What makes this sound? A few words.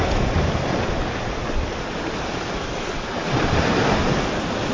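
ocean waves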